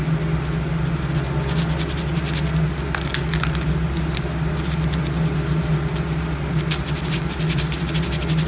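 Fingers handling a plastic bottle-shaped powder candy container and its cap: light plastic crackling and clicking in irregular clusters, over a steady low hum.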